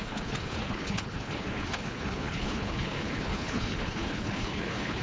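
Steady rushing noise in an Airbus A319 cockpit as engine 1 is being started, with a few sharp switch clicks in about the first second.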